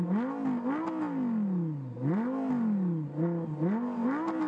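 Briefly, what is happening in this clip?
Audi R8 engine revved repeatedly while the car stands still.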